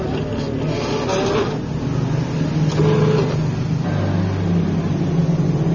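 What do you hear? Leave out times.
Silhouette Cameo V2 cutting plotter's motors whirring over a steady hum as the blade carriage and paper rollers move, with a few short whines that rise and fall in pitch.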